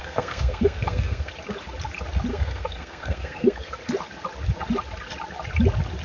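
Small stream trickling and gurgling over rocks, in short irregular bubbling notes, with an uneven low rumble underneath.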